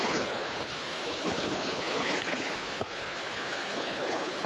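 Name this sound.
waves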